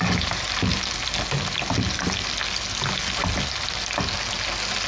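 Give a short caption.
Chicken pieces deep-frying in hot oil, sizzling steadily, with scattered clicks and scrapes as a slotted metal spoon and a wooden spatula stir the pieces and lift them out. The chicken is fully fried and being taken out of the oil.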